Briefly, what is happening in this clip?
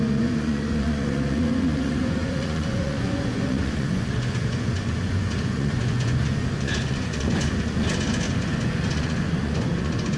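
Heard from inside a moving vehicle: a steady rumble, with a motor whine that rises in pitch as it speeds up, drops and climbs again several times.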